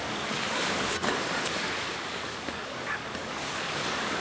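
Steady rushing of waves and wind on the shore, with one sharp click about a second in.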